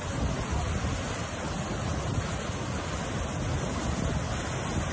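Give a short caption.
A soft steady hiss.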